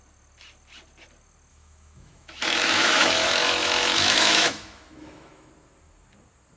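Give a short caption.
Cordless drill driving long screws into the timber rafters.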